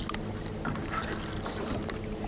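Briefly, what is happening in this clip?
Scattered clicks and knocks of gear and feet on a fishing boat's deck over a steady low hum.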